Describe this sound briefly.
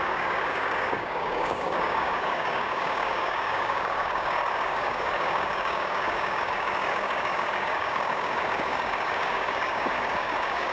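Derby Class 108 diesel railcar under way, heard from inside the train: steady engine noise mixed with wheel and rail noise, with a few short clicks.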